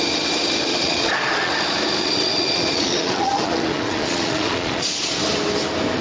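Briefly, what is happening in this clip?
Copper tube cutting and end-forming machine running: a steady mechanical clatter broken by sharp clicks from its pneumatic cylinders and clamps.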